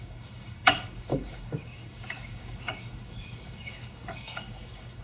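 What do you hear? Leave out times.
A metal wrench clicking and tapping against carburetor mounting nuts while they are loosened: a handful of irregular sharp clicks.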